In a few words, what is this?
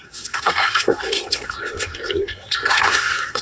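water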